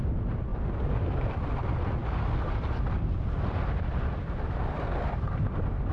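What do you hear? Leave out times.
Wind buffeting a GoPro 11's microphone while skiing downhill, over the hiss and scrape of skis on groomed snow that swells and fades with the turns.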